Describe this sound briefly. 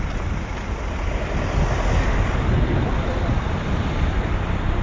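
Outdoor ambience.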